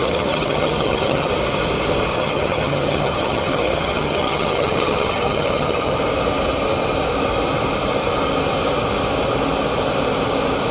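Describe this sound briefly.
Steady rushing hiss of a kiln at full firing: the sound of its burner flames.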